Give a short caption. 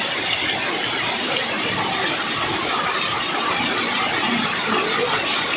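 Heavy rain pouring down onto a waterlogged street, a steady hiss with no letup.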